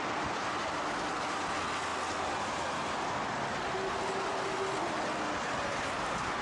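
Loud, steady noise of fast freeway traffic, a semi-truck and cars, passing below.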